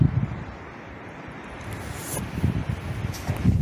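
Wind buffeting the camera microphone at an exposed clifftop: an uneven, gusting low rumble.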